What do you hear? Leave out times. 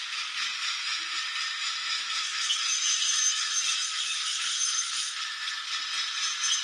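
Class 08 shunter's English Electric six-cylinder diesel engine running with a steady pulse, heard thin, with little low end.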